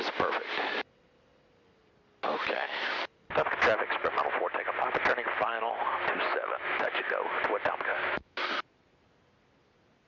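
Voice transmissions over an aircraft radio heard through a headset intercom: several bursts of speech that switch on and cut off abruptly, with a faint steady hum in the gaps.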